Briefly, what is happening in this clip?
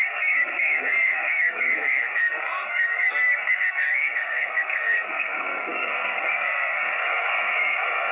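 Yaesu FT-817ND portable transceiver's speaker playing 20-meter single-sideband reception: a steady hiss of band noise with the voices of distant stations coming through it.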